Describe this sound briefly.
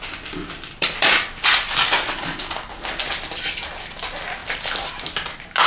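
Stiff plastic blister packaging being handled and pried open: irregular crinkling and cracking of thin plastic.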